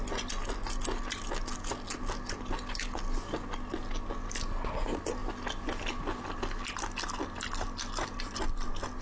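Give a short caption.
Close-miked chewing and biting of scallion-oil sea snail strips, with many short wet clicks from the mouth. A steady faint hum runs underneath.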